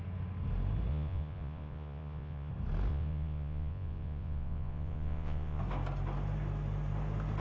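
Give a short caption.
Oliver 880 tractor's Waukesha six-cylinder engine running steadily under way, its speed dipping and picking back up a few times. Rattling and clicking from the towed grain drill runs underneath.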